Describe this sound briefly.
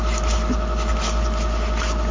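Stiff collectible cards sliding and brushing against each other as a hand fans and shuffles through a stack, in quick irregular rustles, over a faint steady hum.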